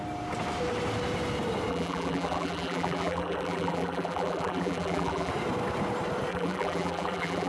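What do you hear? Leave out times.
KAI diesel locomotive sounding its two-tone horn on approach.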